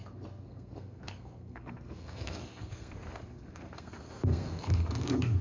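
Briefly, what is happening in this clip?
Eating at a table: scattered light clicks and taps of a plastic fork against a plastic salad container and plate.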